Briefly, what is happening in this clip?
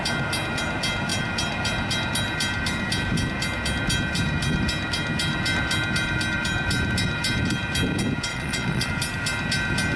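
Grade-crossing warning bells ringing in fast, even strikes over the rumble of a train moving away.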